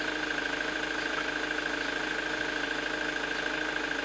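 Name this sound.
angle grinder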